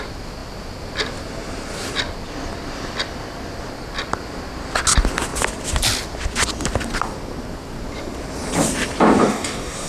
Sound effects > Other mechanisms, engines, machines
ticking of the clock
clock, ticking, time